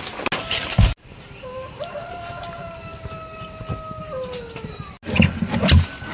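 A rooster crowing: one long call of about two and a half seconds, held level and then falling in pitch at the end, over a steady high hiss. Sharp knocks come just before the crow and twice after it, louder than the crow.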